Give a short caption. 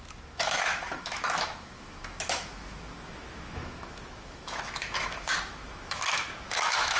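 Large plastic Mega Bloks First Builders blocks clicking and clacking as they are picked up, set down and pressed together.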